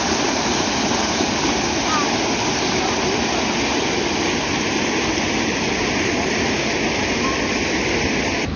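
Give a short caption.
Fountain jets splashing into a basin, a steady rush of falling water.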